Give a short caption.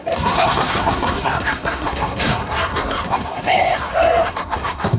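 Domestic chickens clucking and calling in a coop while one is caught by hand.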